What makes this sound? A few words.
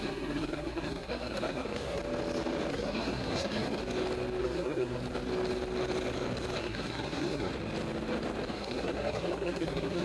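motorcycle engine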